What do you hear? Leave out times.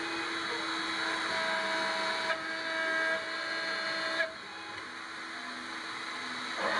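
Isel CNC gantry milling machine cutting aluminium: the spindle's steady whine over the chattering noise of the milling cutter in the metal.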